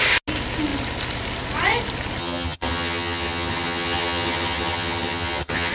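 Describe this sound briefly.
Sliced onions frying in oil in a steel pot: a steady sizzle.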